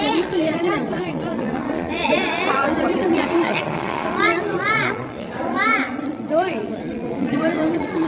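Children's high-pitched voices talking and calling out over background chatter of other people in a large room.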